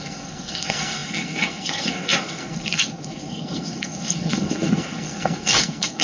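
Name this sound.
handling noise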